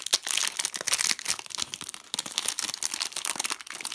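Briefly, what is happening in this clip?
Plastic sweet packet crinkling and tearing as hands pull it open, a dense, irregular run of crackles.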